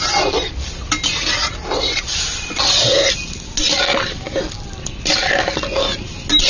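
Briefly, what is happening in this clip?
Flat metal spatula stirring a vegetable and Malabar spinach curry in a metal kadai: irregular scraping strokes with sharp clinks of metal on the pan.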